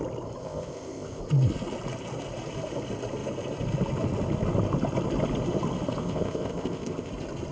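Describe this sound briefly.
Underwater noise picked up by a diver's camera on a scuba dive.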